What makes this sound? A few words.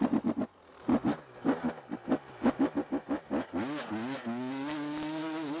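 dirt bike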